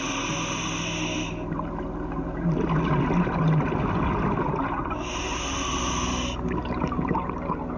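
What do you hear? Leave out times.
Scuba diver breathing through a regulator underwater.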